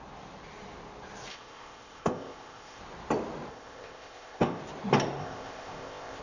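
Four short wooden knocks as a pine board and a wooden marking gauge are handled and set together, about a second apart, with the last two close together and the last the loudest.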